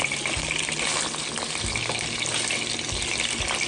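Mackerel pieces lightly frying in oil in a frying pan: a steady sizzle, with a metal spoon knocking and scraping against the pan a few times as the pieces are moved.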